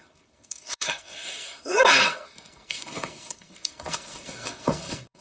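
Cardboard shipping box handled and turned over, with light clicks and rustles, broken by a short, loud wordless vocal sound about two seconds in and another starting at the very end.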